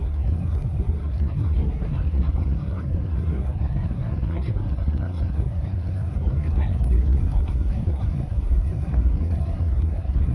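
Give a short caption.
Inside a moving car: a loud, steady low rumble of road and engine noise.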